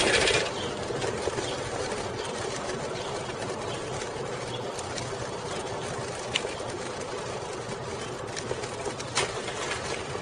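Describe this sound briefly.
Coker Monster Cruiser bicycle with 36-inch tyres rolling along a paved street, heard through a camera mounted on the bike: a steady mechanical whir and rattle. Several short, louder rushes of noise break in, most of them in the first two thirds.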